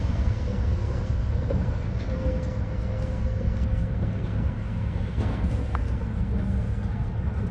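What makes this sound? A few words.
traffic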